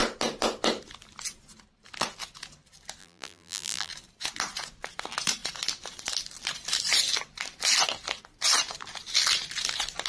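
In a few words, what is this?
candy wrapper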